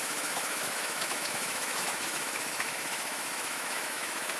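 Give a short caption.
Ride-on miniature railway train running along its track, heard from the carriage behind the locomotive.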